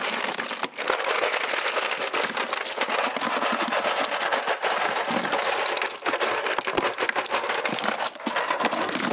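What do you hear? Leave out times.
Ice cubes poured into a plastic cooler over packed meat.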